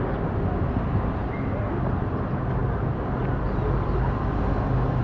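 Steady road-traffic rumble, a low continuous hum of passing vehicles.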